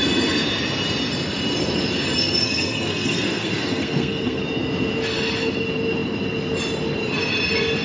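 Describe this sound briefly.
Freight train cars rolling past with a steady rumble, and their wheels squealing on the rails in several high, held tones that shift and change as different cars go by.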